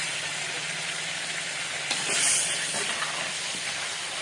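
Brinjal pieces sizzling in hot oil in a large kadai as a perforated ladle scoops them out, with a louder burst of sizzle and clatter about two seconds in. A steady low hum runs underneath.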